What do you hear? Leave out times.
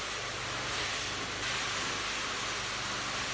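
Vertical packing machine and 14-head weigher line running: a steady hiss over a low, even hum.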